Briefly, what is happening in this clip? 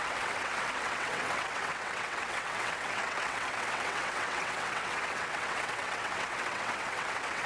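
A large arena crowd applauding steadily, a dense even clapping without let-up.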